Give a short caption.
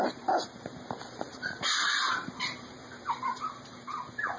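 Micro teacup poodle puppy giving short, scattered yips and barks.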